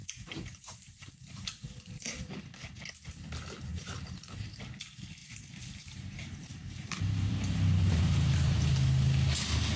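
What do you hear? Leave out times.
A person eating by hand: chewing, lip-smacking and light clicks of food and fingers.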